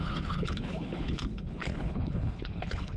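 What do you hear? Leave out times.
Water sloshing and splashing against a plastic fishing kayak's hull, with a steady low rush of wind on the microphone.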